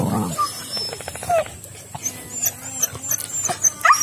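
Dogs vocalising: a call trails off at the start, then about four seconds in a hunting dog lets out a loud howl that falls steeply in pitch.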